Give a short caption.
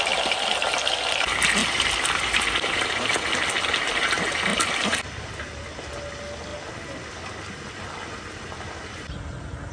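Chicken legs sizzling and crackling in hot oil in a cast-iron pot.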